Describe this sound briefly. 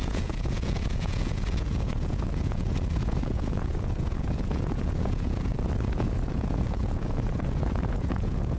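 Car driving along a road, heard from inside.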